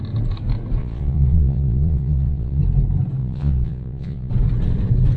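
Jeep fitted with snow tracks driving on a snowy road, heard from inside the cab: a low engine drone with track rumble, the hum rising in pitch about a second in, with a couple of light knocks near the end.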